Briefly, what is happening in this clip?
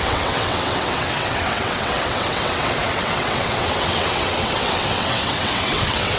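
Rushing water from the waterfall, a steady hiss that swells a little now and then.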